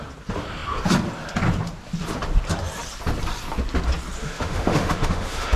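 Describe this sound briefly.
Footsteps: boots knocking and scuffing irregularly on the rocky, gravelly floor of a cave passage.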